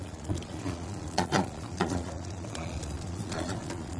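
Hamburger patties sizzling on a grill grate, a steady hiss, with a few sharp clinks of a metal spatula against the grate, the loudest about a second in.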